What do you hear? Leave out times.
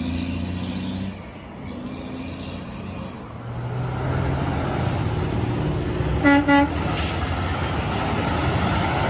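Heavy diesel trucks running past.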